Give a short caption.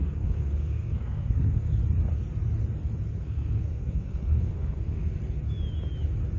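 Wind rumbling on the microphone outdoors.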